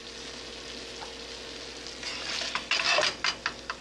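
Two quarter-pound beef burger patties frying in a nonstick pan. A faint sizzle swells a little past halfway, then breaks into a quick run of about eight sharp crackles over about a second.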